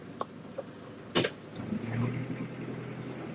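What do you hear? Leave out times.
Telehandler running, heard from the cab.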